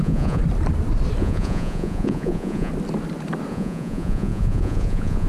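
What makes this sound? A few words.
wind noise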